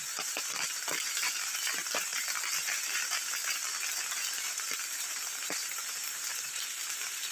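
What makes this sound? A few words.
rain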